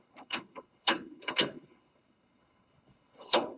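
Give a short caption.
Remington 700 rifle bolt worked by hand in the action, a quick run of sharp metal clicks and scrapes.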